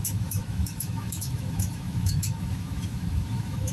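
A blade scraping the skin off a ripe papaya: short, high rasping strokes, two or three a second and often in quick pairs, over a steady low hum.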